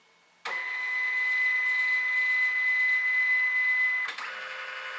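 Scan carriage motor of a Canon MF110-series laser multifunction printer's flatbed scanner running during a scan. It starts suddenly about half a second in with a steady high whine, then changes to a different, quieter steady pitch about four seconds in.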